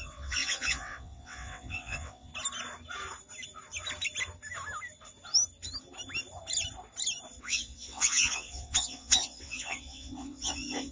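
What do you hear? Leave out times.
Sooty-headed bulbul (kutilang) singing a fast, varied run of short chirps and whistled phrases, some notes gliding up or down.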